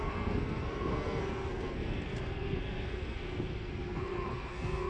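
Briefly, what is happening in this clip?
Riding an electric mountain bike in road traffic, with wind and tyre noise on the helmet or handlebar camera and a whine that falls slowly in pitch as the bike slows.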